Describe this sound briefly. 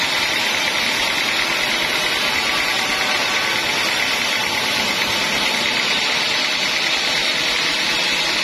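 Band sawmill blade sawing lengthwise through a hard acacia log, giving a steady, even noise throughout.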